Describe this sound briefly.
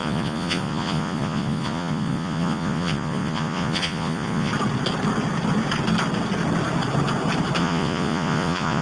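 Hailstorm with heavy rain: a steady rush of downpour.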